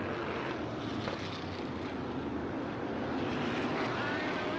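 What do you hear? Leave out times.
Dirt-track modified race car engines running around the track, several cars at once, their engine notes rising and falling as they pass.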